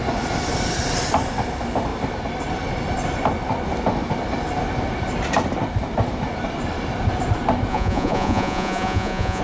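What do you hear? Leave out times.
Virgin Trains Class 390 Pendolino electric multiple unit running slowly past over the station pointwork.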